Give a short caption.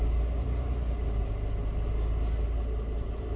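Volvo B9TL Wright Gemini double-decker bus on the move, heard from the upper deck: a steady low rumble from the engine and drivetrain with road noise and a few brief clatters from the body.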